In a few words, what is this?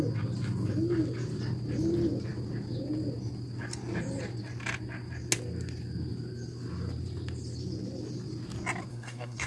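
dove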